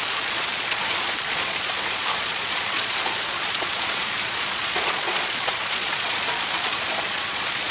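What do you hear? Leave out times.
Steady rain falling, a dense even hiss of drops with now and then a sharper single tick standing out.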